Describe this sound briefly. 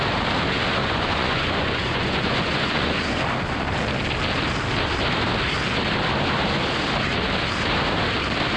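Heavy wind buffeting on a helmet-mounted GoPro's microphone at road speed, a loud, steady rush, with the Yamaha Mio Gravis scooter's engine and road noise mixed in beneath.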